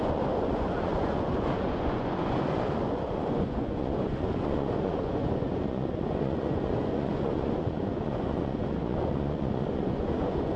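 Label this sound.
wind noise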